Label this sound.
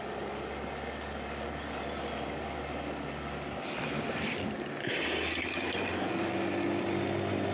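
trolling motor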